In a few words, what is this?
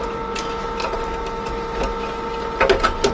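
hand tools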